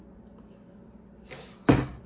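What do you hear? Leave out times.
A few scattered clicks and knocks from baking utensils and containers being handled.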